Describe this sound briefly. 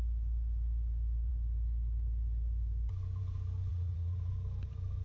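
Fast Cat M9 catamaran ferry's engines running steadily under way: a heavy low rumble.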